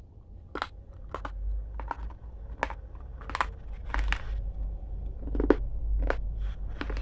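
Kurkure corn puff snack crunching as it is bitten and chewed close to the microphone: a run of sharp, irregular crunches, about two a second, over a low rumble.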